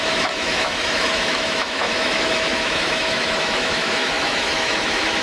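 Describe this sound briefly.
Vertical band saw mill cutting lengthwise through a teak log: a steady rasp of the blade in the wood over the running machine, with a steady whine.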